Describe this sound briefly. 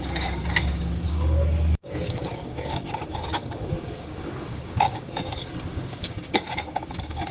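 Light metallic clinks and rattles of a wire fish-grilling rack being handled and closed over a whole fish on a plate.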